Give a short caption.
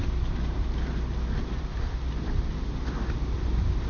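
Concrete mixer truck running with a steady deep rumble while wet concrete slides down its chute onto the slab and rakes scrape through the pile, making an even rushing noise.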